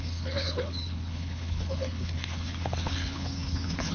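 Goats bleating faintly, two short bleats about half a second and two seconds in, over a low steady hum.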